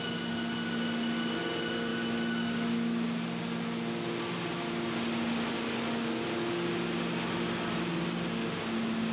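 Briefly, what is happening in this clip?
7-ply corrugated cardboard production line running: a loud, steady machine drone with several low hums.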